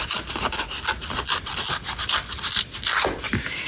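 Coloured cardstock being torn by hand along a line wetted with a water painter. The damp paper gives a quick, irregular run of small crisp rips for about three seconds, then goes quieter. The water has weakened the paper along that line so it tears there.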